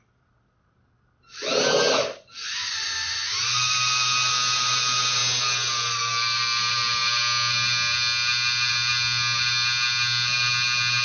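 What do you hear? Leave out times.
Small electric water pump, run through a speed controller, whirring as it fills a vented ballast tank with water.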